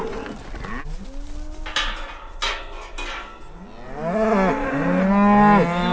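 Several cattle mooing, one call after another and then many overlapping at once toward the end, with a few sharp knocks around the middle.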